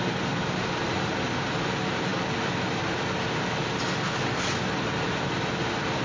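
Steady rushing noise with a faint steady hum underneath; a little past three and a half seconds in, two short sharp crackles from the small burning wooden crib.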